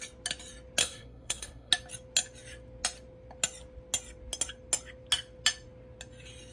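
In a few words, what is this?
spoon and bowl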